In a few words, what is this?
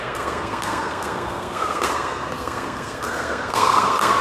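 pickleball paddle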